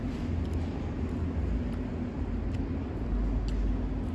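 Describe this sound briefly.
Steady low outdoor background rumble, like distant traffic, with a faint constant hum and a few light ticks.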